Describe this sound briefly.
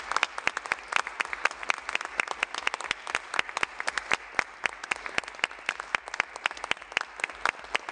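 Audience applauding.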